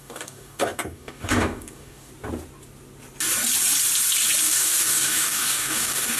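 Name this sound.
water tap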